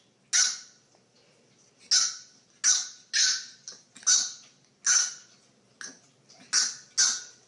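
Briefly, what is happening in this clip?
Bulldog puppy barking in short, high-pitched yaps, about a dozen at uneven intervals, some coming in quick pairs.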